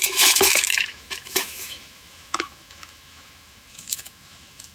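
Small hard objects being handled on a tabletop: a brief rustle with one sharp click about half a second in, then a few faint ticks spread out.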